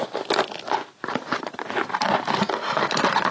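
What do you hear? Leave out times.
Handling noise from working on small parts: irregular clicks and knocks with some crinkling.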